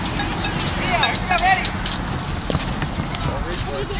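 Background chatter of several people, with voices swelling about a second in and again near the end, and a few sharp clicks.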